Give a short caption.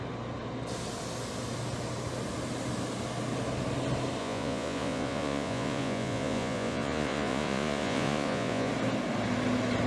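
Caterpillar C13 six-cylinder diesel of a Peterbilt 357 dump truck running with a steady engine note.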